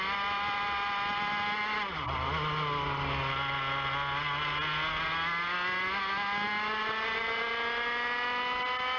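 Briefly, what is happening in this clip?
IAME X30 125cc two-stroke kart engine at full racing pace. The engine note climbs steadily down a long straight and holds near its top.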